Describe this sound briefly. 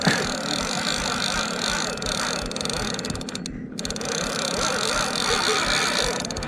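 PENN Battle II 5000 spinning reel being cranked by hand, its gears and line roller whirring with a fast, even ticking.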